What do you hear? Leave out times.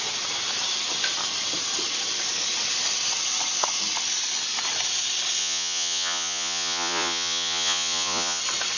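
Battery-powered GeoTrax toy train running on plastic track: a steady high hiss from its motor and wheels, with scattered small clicks.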